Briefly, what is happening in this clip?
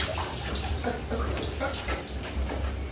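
Water streaming off a soaked Labrador puppy as it is lifted out of a plastic basin, splashing and dripping back into the bathwater.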